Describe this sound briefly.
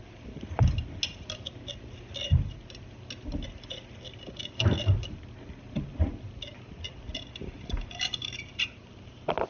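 A spoon clinking and knocking against the inside of a clear plastic tumbler while water and activator powder are stirred until the powder dissolves.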